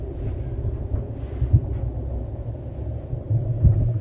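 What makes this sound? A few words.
footsteps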